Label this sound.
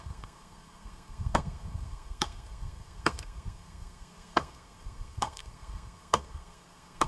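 ticking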